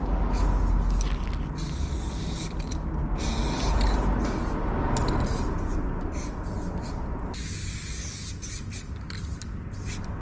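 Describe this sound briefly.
Aerosol spray-paint can hissing in a string of bursts of different lengths, with short breaks between strokes as a tag is painted. A low rumble runs underneath.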